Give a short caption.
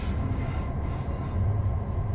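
Cab-interior running sound of a Class 59 diesel locomotive hauling a heavy loaded freight train: a steady low rumble of its two-stroke V16 diesel engine and the wheels on the track.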